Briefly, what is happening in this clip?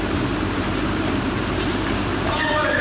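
Table tennis ball clicking off paddles and the table during a rally, a few sharp clicks spread out in time over a steady room hum.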